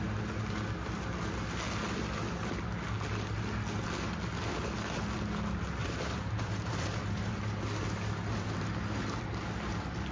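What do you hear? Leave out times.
Canvas messenger bag being handled: light rustling with two sharp clicks.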